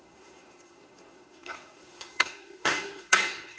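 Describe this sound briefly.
A hammer striking the heads of bolts threaded into the back of a Ram 1500 front wheel hub, driving the hub out of the steering knuckle.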